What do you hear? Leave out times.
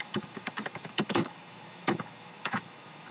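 Typing on a computer keyboard.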